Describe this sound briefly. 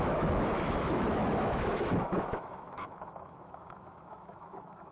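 Car and road noise from dash-cam recordings.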